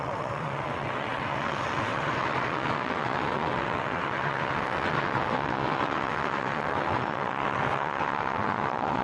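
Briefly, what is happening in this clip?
Jet engine noise from a Boeing E-3B Sentry's four Pratt & Whitney TF33 turbofans running at high power as the jet starts its takeoff roll. It is a steady rumble that swells and fades several times.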